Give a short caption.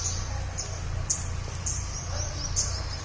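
Small birds in a flowering tree giving quick, high-pitched chirps and trills, over and over.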